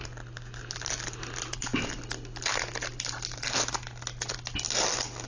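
Foil wrapper of a Pokémon TCG booster pack crinkling and being torn open by hand: a run of crackles, with louder tearing bursts about two and a half, three and a half and four and a half seconds in.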